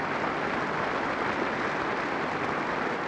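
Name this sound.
crowd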